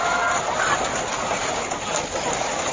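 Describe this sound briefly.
A shed full of caged laying hens clucking and calling over one another.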